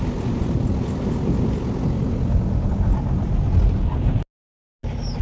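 Diesel engine and road noise inside the cab of a 2022 Ashok Leyland BS6 truck on the move, a steady low rumble. It cuts out to silence twice, for a moment at the very start and for about half a second near the end, where the footage is spliced.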